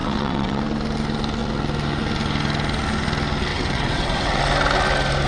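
Fire-fighting helicopter in flight with an underslung water bucket, its rotor chop and turbine drone running steadily, growing slightly louder toward the end as it makes a water-drop run.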